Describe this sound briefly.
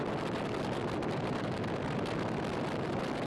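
Wind rushing over the microphone of a Harley-Davidson Softail Crossbones riding at road speed, mixed with its V-twin engine running steadily underneath.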